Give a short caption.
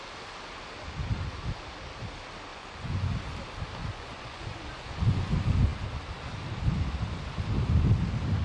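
Wind buffeting the camcorder microphone in low rumbling gusts over a steady hiss.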